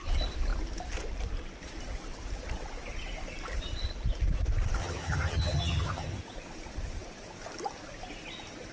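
Water trickling in a shallow stream, with a few low bumps about halfway through.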